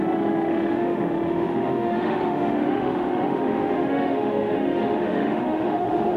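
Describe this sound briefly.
Racing speedboat engines running hard out on the water: a steady droning buzz that drifts slowly up and down in pitch as the boats run their course.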